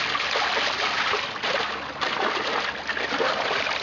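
A stingray thrashing at the water's surface as it is hauled up by hand, the water splashing and sloshing in irregular bursts.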